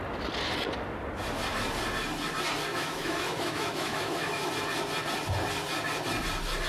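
Wood being worked by hand with an abrasive: fast, even back-and-forth rubbing strokes, several a second, going on without a break from about a second in.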